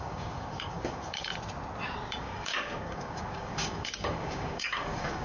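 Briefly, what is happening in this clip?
Hand tools clinking and tapping against metal at a front differential during axle oil seal work: about ten short, sharp metallic clicks at irregular intervals.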